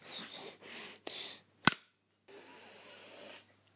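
Handling noise from a handheld phone being swung about: breathy rustling close to the microphone, then two sharp knocks a little over a second in and just before two seconds in. After a brief dead gap comes a steady hiss that drops out near the end.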